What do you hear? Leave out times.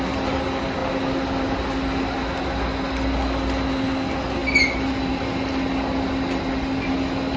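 Pani puri pellet snack machine running: a steady mechanical hum with one low held tone.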